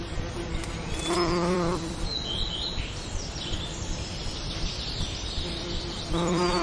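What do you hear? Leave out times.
Bees buzzing around flowers: a pitched hum that swells as they fly close and fades as they move off, in repeated bouts. Brief high chirps are heard here and there.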